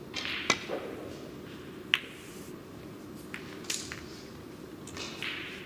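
Snooker cue tip striking the cue ball with a sharp click, then about a second and a half later a second sharp click as the cue ball strikes another ball, followed by a few fainter clicks.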